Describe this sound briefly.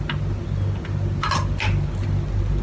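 Small scattered clicks and taps from handling a plastic skincare bottle and applying its contents to the face.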